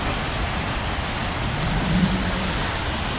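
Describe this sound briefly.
Wind rumbling on the microphone over a steady hum of city street traffic.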